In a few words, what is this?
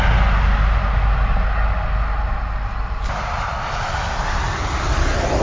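car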